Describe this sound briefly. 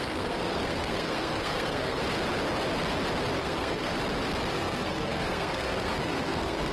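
Edge Marine Velocity LS jet boat under way on a river, heard from on board.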